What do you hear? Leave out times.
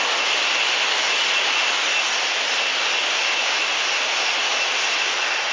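Coupled E3-2000 and E2-1000 Shinkansen trainsets passing close at high speed.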